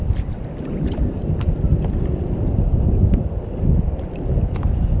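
Wind buffeting the microphone and water lapping against a sit-on-top kayak on choppy sea, with scattered small sharp ticks.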